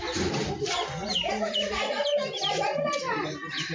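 Birds calling: a run of short, high, falling chirps through the middle, over lower, broken calls and faint voices.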